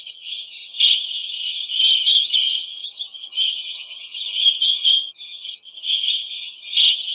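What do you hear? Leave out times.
White-cheeked starling calling: a continuous run of chattering notes.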